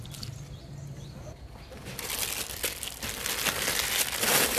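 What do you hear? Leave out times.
Water poured from a plastic tub into a bamboo tube.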